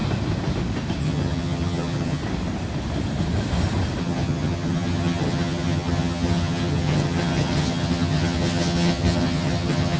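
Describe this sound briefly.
Long, loaded CSX coke train rolling past, its heavy freight cars clacking steadily over rail joints.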